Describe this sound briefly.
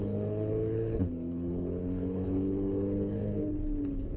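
A 2014 Porsche Cayman S's flat-six engine through a Borla exhaust, heard from inside the cabin while being driven hard. The revs climb and fall.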